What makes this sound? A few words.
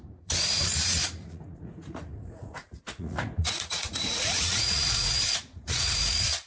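cordless drill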